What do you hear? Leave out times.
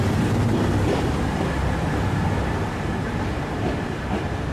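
JR Shikoku 2700-series diesel train moving through the station.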